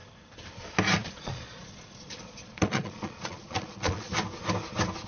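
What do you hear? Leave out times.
A kitchen knife chopping capers on a plastic cutting board.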